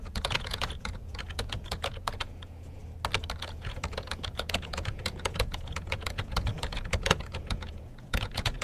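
Fast typing on an ASUS laptop keyboard: a quick, irregular run of key clicks, with a low hum underneath that drops out about eight seconds in.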